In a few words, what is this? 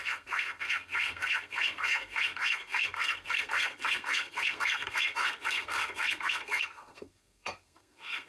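sharpening stone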